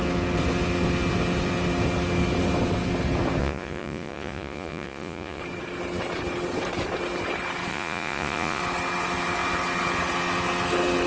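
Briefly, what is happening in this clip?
Outboard motor running as a small aluminium boat travels across the water, with some wind on the microphone.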